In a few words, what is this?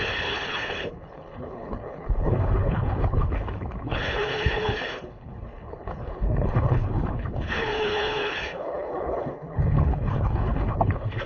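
scuba regulator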